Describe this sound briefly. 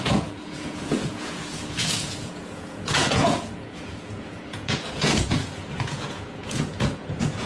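A cardboard box being cut and torn open by hand: packing tape slit and ripped, flaps and cardboard pulled about. It comes as an irregular run of scraping, tearing and rustling noises.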